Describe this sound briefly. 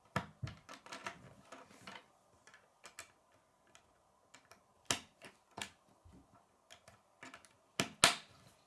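Plastic K'nex rods and connectors clicking as they are snapped together and set down on a wooden table: scattered sharp clicks.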